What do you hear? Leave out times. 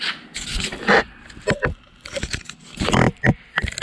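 Scattered knocks, clicks and short scrapes of metal engine parts being handled on a workbench as a camshaft with its timing gear is picked up and turned over.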